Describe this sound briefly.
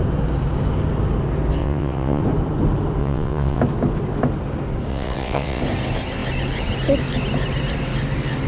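Steady low hum of a boat's motor with scattered light clicks of a spinning reel being handled.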